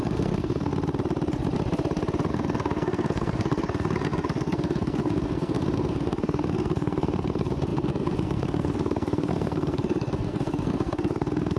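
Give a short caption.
Small mini bike engine running steadily while riding.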